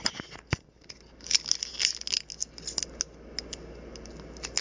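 Foil wrapper of a Pokémon trading-card booster pack crinkling and tearing as it is pulled open by hand, in clusters of sharp crackles. A single knock sounds a little under a second in.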